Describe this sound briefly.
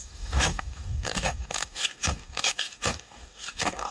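A run of sharp knocks and clacks.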